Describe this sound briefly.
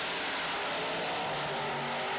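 Pro Modified drag-racing V8 engines at full throttle down the strip, a loud, dense engine noise that fills the camcorder's microphone.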